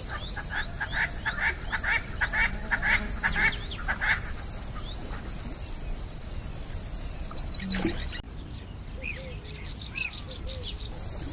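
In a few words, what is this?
birds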